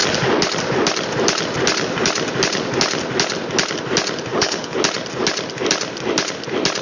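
Glock 22 .40-calibre pistol firing a rapid, steady string of shots, about four a second, fed from an aftermarket 30-round magazine. The string runs without a jam or stoppage: the magazine feeds properly.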